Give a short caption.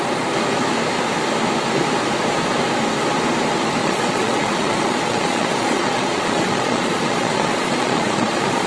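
Steady whir and hiss of running machinery in a 35mm film projection booth, from the film platters and the booth's ventilation.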